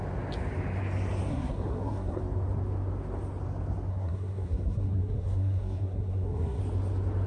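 A steady low engine rumble.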